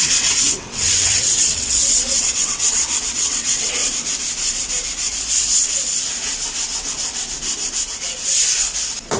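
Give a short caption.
A cloth being wiped and rubbed over a hard kitchen wall and countertop, a steady scrubbing hiss broken by a few short pauses.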